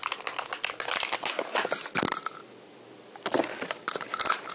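Clear plastic toy packaging crinkling and crackling as it is handled and pulled open: a dense run of crackles that stops about two and a half seconds in, then a few more crackles near the end.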